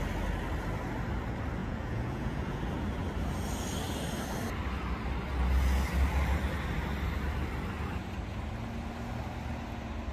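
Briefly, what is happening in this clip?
Road traffic on a busy city avenue.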